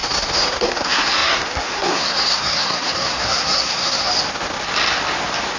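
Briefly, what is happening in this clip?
Chalk writing on a blackboard: several runs of scratching strokes with a high-pitched squeaky edge, separated by short gaps.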